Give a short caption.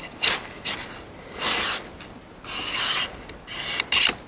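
Crossbow bolt being slid into the launcher's barrel: two quiet rasping rubs as the shaft scrapes along the tube.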